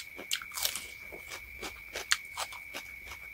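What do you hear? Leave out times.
Close-miked chewing with wet mouth clicks and crisp crunches, including bites into a raw onion slice. A faint steady high-pitched whine runs underneath.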